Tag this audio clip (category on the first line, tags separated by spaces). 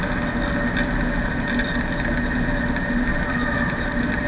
Soundscapes > Nature
natural-soundscape raspberry-pi sound-installation